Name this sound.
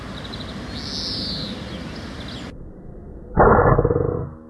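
air rifle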